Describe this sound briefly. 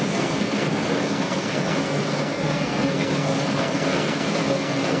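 Industrial tire shredder running: a loud, steady machine drone from its drive motor and cutting shafts, with a continuous dense rattle over a low hum.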